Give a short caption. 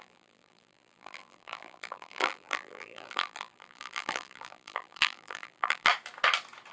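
Stiff plastic packaging of a pack of false eyelashes being pried and worked open by hand: irregular clicks and crackles of the plastic.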